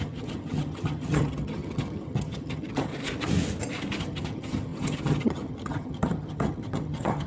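Crushed-biscuit cheesecake base being pressed down and levelled in a round pan with a flat tool: scattered light taps and crumbly scraping.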